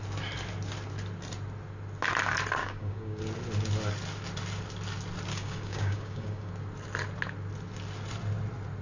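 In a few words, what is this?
food handling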